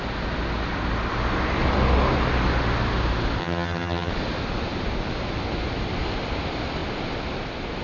On the coast, Sound of the waves, tide, Traffic sound
Pingtung County, Taiwan, 23 April 2018